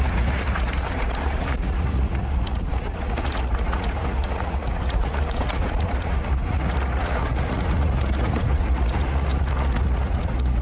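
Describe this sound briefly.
Mountain bike riding over a rough track: a steady wind rush on the microphone with constant rattling and clicking from the bike and tyres.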